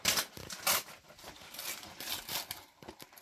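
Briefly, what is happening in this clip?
Brown paper takeaway bag being torn and crinkled open at its stapled top: scattered rustling with several sharp rips.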